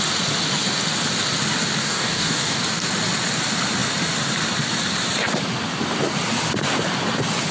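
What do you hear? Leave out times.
Steady, even hiss of outdoor background noise.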